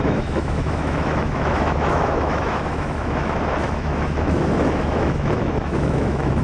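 Motorcycle riding at a steady cruise, heard from the rider's seat: the BMW R nineT's boxer twin runs at an even pitch under heavy wind rush on the microphone.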